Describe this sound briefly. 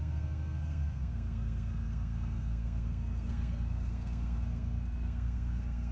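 Diesel engine of an Optare Olympus double-decker bus pulling under load, heard from inside the passenger saloon.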